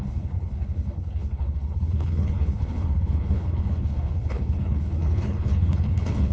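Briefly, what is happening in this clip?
Auto-rickshaw engine and road noise heard from inside the open passenger cabin as a steady low rumble while riding.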